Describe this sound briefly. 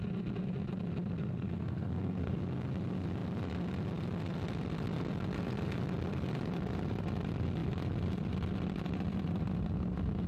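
Ariane 5 ECA lifting off, its two solid rocket boosters and Vulcain 2 core engine burning together.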